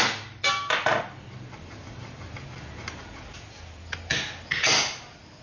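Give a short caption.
An electric chainsaw's metal motor armature and housing being handled: a few short scraping and knocking bursts as the armature is twisted and pressed into the housing.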